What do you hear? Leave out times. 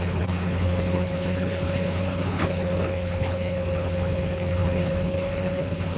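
Heavy diesel engine running steadily at an even speed, with a steady whine above its low hum.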